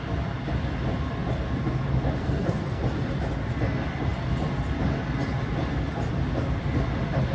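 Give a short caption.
Afrosiyob high-speed train, a Spanish-built Talgo, running at speed, heard from inside the passenger car.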